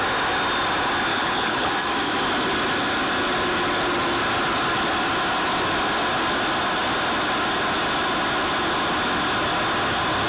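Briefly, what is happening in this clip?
Small jet engine on a bike running steadily.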